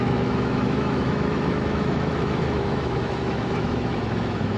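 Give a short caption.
Yamaha Ténéré 700's parallel-twin engine running under way on the move, its note rising and falling several times as the revs change.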